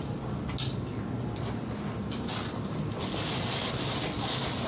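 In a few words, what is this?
paper napkin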